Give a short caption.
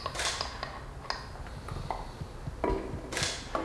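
Scattered light clicks, taps and small metallic clinks of parts and tools being handled while fuel lines are fitted to a Subaru EJ20 intake manifold.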